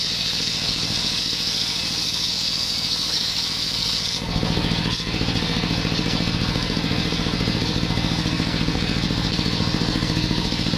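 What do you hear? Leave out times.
Large circular table saw, belt-driven by a stationary engine, ripping a coconut-wood beam: the engine runs steadily throughout under a high hiss of the blade cutting.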